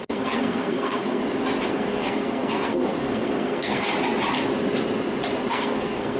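Vegetable peeler scraping the skin off an apple in quiet, irregular short strokes.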